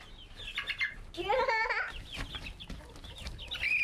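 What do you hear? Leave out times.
Chickens clucking and squawking in alarm while being chased and grabbed by hand.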